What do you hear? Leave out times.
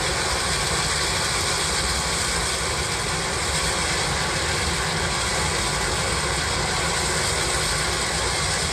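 Steam shovel working hard to throw sparks from its stack, giving a steady, unbroken mechanical rushing noise with no distinct beat.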